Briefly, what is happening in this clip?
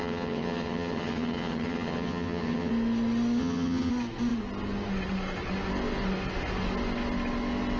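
Citroën AX Sport's four-cylinder engine heard from inside the cabin, running hard at high revs.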